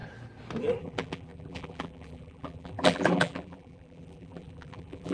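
Clicks and knocks of metal and cushion from a chiropractic table's thoracic section as the cushion is handled and lowered onto its drop mechanism, with a quick cluster of louder clanks about three seconds in.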